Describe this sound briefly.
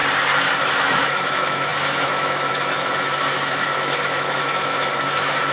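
Small motor-driven wood lathe running with a steady hum while a hand chisel cuts a spinning wooden spindle.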